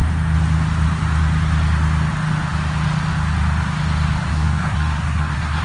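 Low, steady outdoor rumble with a soft hiss over it.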